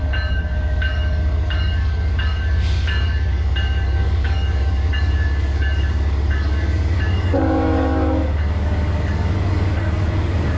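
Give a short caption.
Canadian Pacific diesel freight locomotives running slowly past with a deep steady engine drone.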